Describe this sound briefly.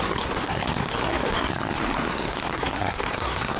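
Steady rain, with many close raindrops splatting on a wet surface.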